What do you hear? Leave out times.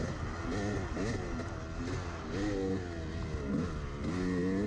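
A Yamaha 250 two-stroke dirt bike engine heard from on board while riding fast. The revs rise and fall again and again as the throttle is worked on and off through the trail's turns and whoops.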